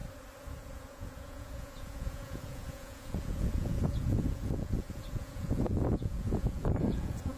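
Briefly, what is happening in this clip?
A swarm of Asian honeybees buzzing as one steady, dense hum as they crowd into a mesh swarm-catching net.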